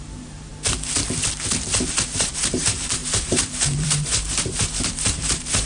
Steps of a Child in Grass
Just someone stepping on grass
Child, feet, foot, footstep, footsteps, grass, run, running, step, steps, walk, walking